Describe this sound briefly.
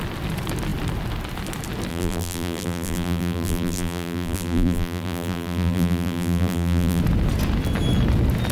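Steady rain falling, with thunder rumbling.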